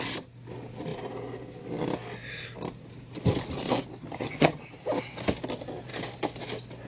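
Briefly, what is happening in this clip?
Cardboard box being worked up off a tight styrofoam packing block: repeated irregular scraping and rubbing of cardboard on foam.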